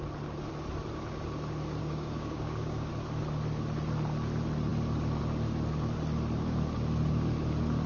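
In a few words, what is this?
engine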